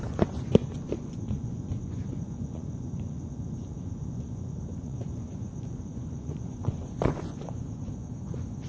Footsteps Running buzzing light alley park calm night edlarez vsnr
calm night Running Footsteps with rubber shoes buzzing light alley at park edlarez vsnr
buzzing-light, Footsteps, rubber-shoes, light, night, buzzing, alley